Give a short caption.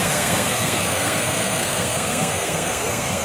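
Large waterfall's whitewater pouring over rocks.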